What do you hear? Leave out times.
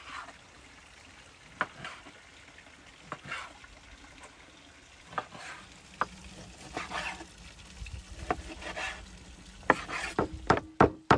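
Large kitchen knife cutting raw meat.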